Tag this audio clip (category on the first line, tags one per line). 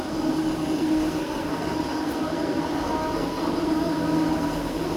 Sound effects > Vehicles
rails
tram
vehicle